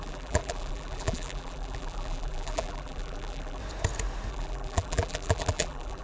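Scattered clicks from a computer keyboard and mouse, single keystrokes and small quick runs of them, over a faint steady low hum.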